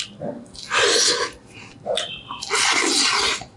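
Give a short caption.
A person eating mussels, rice and sinigang broth.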